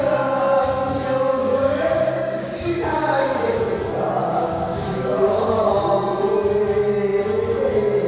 Daren St., Tamsui Dist., Taiwan - Karaoke
Folk Evening party, Dinner Show, Host, Karaoke
Zoom H2n Spatial audio
New Taipei City, Taiwan, 11 June 2016, 20:58